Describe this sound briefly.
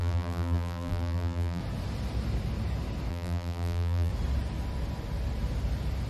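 Steady low rumble with an even hiss above it, without clear events or rhythm.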